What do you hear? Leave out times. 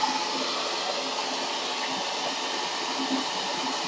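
Handheld hair dryer running steadily as hair is dried, its sound changing in character a few times as it is moved about.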